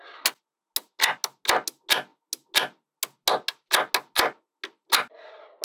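Small magnetic balls snapping together one after another: a quick, irregular run of sharp clicks, with short stretches of softer rattling.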